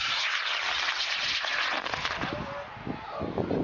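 High-power rocket motor firing at liftoff: a sudden, loud rushing noise that starts right at the beginning and fades after about two seconds as the rocket climbs away. Spectators' voices are heard under it in the second half.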